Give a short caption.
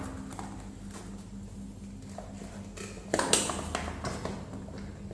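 Cardboard and plastic toy packaging handled by hand: sharp taps, knocks and crinkles as a taped cardboard insert and clear plastic tray are worked loose.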